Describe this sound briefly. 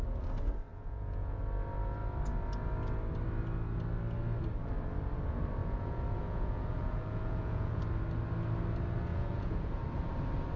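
BMW 535i (F10) 3.0-litre turbocharged inline-six running at road speed, heard from inside the cabin with steady tyre and road rumble.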